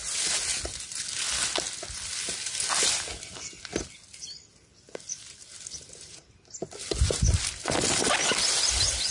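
Rustling and crackling of leafy peanut plants being pulled and handled, with fabric brushing against the phone's microphone. It drops to near silence in the middle for a couple of seconds, then the rustling picks up again.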